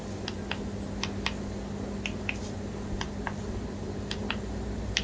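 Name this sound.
button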